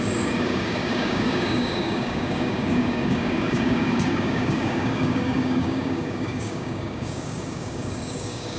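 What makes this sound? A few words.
passenger train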